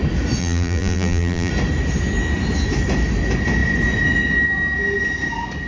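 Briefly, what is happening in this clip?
Freight train of tank cars and empty centerbeam flatcars rolling past at close range: a steady heavy rumble with clatter from the wheels.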